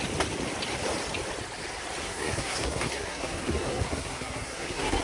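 Wind buffeting the microphone over the rush of water along a sailboat's hull as it sails through a chop. A few faint ticks come through now and then.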